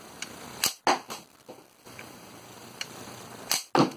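Homemade wooden QBZ95 toy rifle, slingshot-powered, firing twice about three seconds apart; each shot is a sharp snap followed about a quarter second later by a duller knock.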